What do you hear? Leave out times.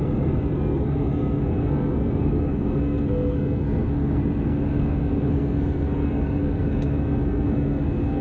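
Steady cabin drone of an Airbus A320-214 in flight, heard from a window seat: the roar of air and its CFM56 turbofan engines, with a constant hum and several steady tones in it.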